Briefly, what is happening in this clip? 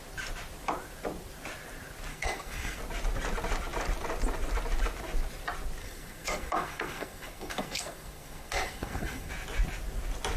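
Pliers working a flat nail out of the joint between a wooden newel post and its handrail: irregular metal-on-metal clicks, scraping and wood creaking.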